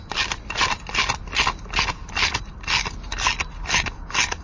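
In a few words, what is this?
socket ratchet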